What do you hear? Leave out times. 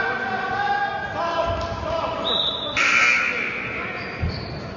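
A basketball being dribbled and bouncing on a gym floor, with brief high squeaks of sneakers, under indistinct shouting and talk from players and spectators. Everything echoes in the large gym.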